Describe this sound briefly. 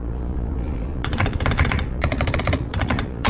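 Typing on a Lychee G66 Pro mechanical keyboard with stock Holy Cattle tactile switches, XDA keycaps and a PE foam and tempest tape mod.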